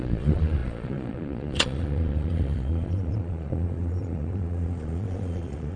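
Steady low hum with wind rumbling on the microphone, broken by a single sharp click about two seconds in.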